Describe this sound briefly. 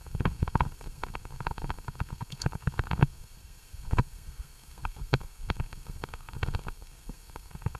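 Muffled knocking, rubbing and clicking picked up by a worn PNJ Cam 23 action camera as the climber moves along the steel cable and rungs of a via ferrata, in quick irregular succession with a heavy low rumble underneath.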